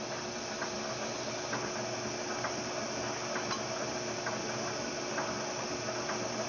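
Oliver Model 600 drill grinder running with its automatic air/hydraulic infeed engaged, the revolving chuck feeding a drill toward the spinning grinding wheel. A steady machine hum and hiss with light ticks about twice a second.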